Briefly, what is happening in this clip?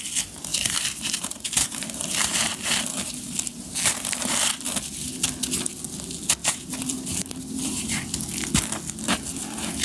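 Dry, crumbly concrete lumps crushed and rubbed apart by bare hands in loose grit: a dense, irregular run of gritty crunches and crackles.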